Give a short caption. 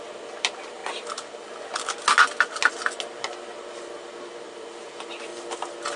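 Handheld Craftsman electric buffer-polisher running with a wool bonnet against a plastic headlight lens, working rubbing compound into the haze with a steady motor hum.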